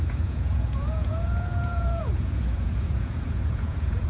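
Steady low outdoor rumble with a rushing hiss. About a second in, a single high pitched tone rises, holds for about a second, then slides down and stops.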